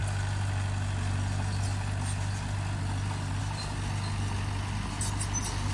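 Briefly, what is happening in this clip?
Diesel engine of earthmoving machinery running steadily, with a few faint sharp clicks over the hum.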